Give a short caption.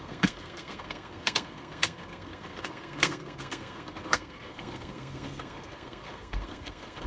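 Steady rain falling on a camper van's roof, heard from inside.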